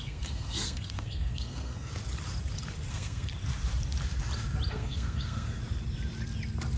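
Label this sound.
monkey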